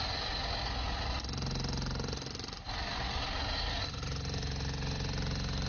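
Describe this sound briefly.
Bosch GSH 11 E corded electric demolition hammer hammering continuously as its chisel breaks up a concrete slab.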